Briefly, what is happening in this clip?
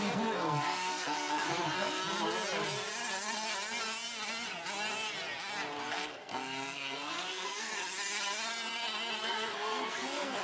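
Several 5th-scale gas RC trucks' small two-stroke engines racing together, their pitches overlapping and rising and falling as they rev up and back off.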